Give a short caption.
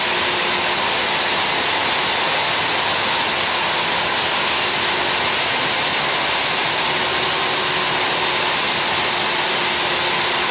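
Wall-mounted Milwaukee core drill running steadily under load as the core bit cuts into the masonry wall: a loud, even motor whine over grinding noise.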